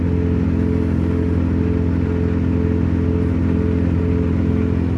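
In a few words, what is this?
diesel engine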